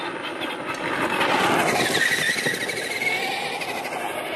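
Electric Traxxas RC truck driving past, its motor and gear whine growing louder to a peak about two seconds in, then fading as it moves away.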